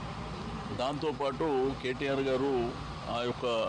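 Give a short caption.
Continuous speech, with a steady low hum underneath.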